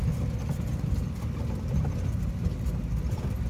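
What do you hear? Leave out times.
Jeep driving over a rough, stony dirt track, heard from inside: a steady low engine rumble with small knocks and rattles from the body over the stones.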